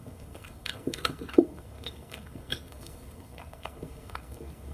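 Dachshund chewing and crunching a bite of food in a quiet room: a scatter of short crunches and clicks, loudest about one to one and a half seconds in, with one more a second later.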